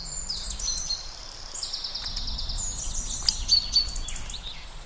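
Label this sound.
knife chopping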